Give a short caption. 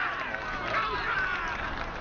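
Footballers shouting and cheering just after a goal, several raised voices overlapping.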